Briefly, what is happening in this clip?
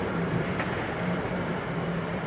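Electric locomotive running light and moving away along the track: a steady rumble with a low hum that slowly fades.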